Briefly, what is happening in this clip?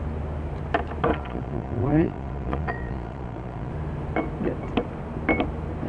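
A series of light, sharp clicks and clinks of a pen-type pH meter and a plastic stirring stick knocking against a glass jar, about ten in all.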